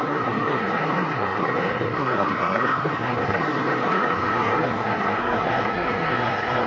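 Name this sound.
truck engine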